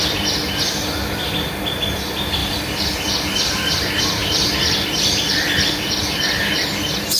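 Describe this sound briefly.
Birds chirping in the background.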